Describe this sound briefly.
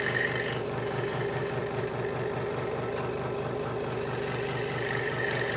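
Hegner Multicut 2S scroll saw running steadily, its blade stroking fast up and down while cutting a small piece of wood.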